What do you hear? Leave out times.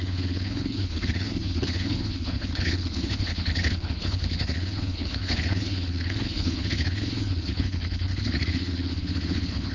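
ATV engine running steadily as the quad rides along a rough forest trail, heard up close from on board.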